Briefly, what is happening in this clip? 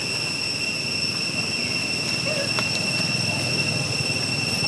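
Insects droning steadily at a high, unchanging pitch, with a few faint clicks.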